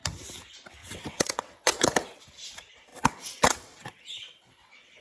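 Kitchen handling clatter: irregular sharp clicks and knocks of plastic food containers and a plate being handled as pieces of cantaloupe are put out. The loudest knocks come about two seconds in and again around three and a half seconds.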